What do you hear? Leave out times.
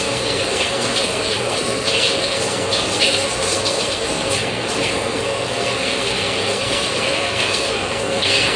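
Water running steadily from a bathtub faucet into the tub.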